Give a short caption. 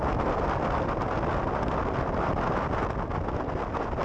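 Wind buffeting a helmet-mounted camera's microphone on a large adventure motorcycle at road speed, mixed with the bike's engine running steadily.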